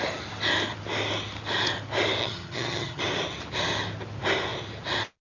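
A person panting hard from walking uphill, about two quick breaths a second, close to a phone's microphone. The sound drops out completely for a moment near the end.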